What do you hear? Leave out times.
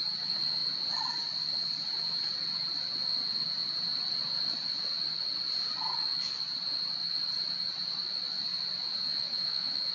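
Insect chorus in tropical forest: a steady high-pitched drone. A few faint short chirps come now and then, with an occasional light click.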